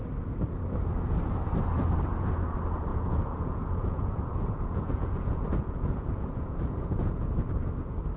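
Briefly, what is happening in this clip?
Wind rushing over the microphone of a rider on a Honda Forza 350 scooter at speed, with road noise underneath.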